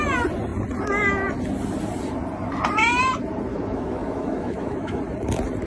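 A domestic cat meowing four times: a long call at the start, a short flat one about a second in, a rising one about three seconds in, and a rising-and-falling one near the end.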